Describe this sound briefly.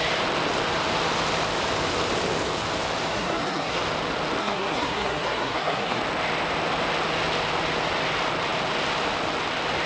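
Steady rush of airflow over the onboard camera of a Bixler 2 RC plane in flight, with the faint, even hum of its brushless electric motor and propeller underneath.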